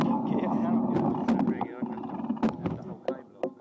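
Mountain bike rolling over a dirt trail, with a run of sharp rattles and knocks from the bike over bumps. It is loudest in the first couple of seconds, then fades.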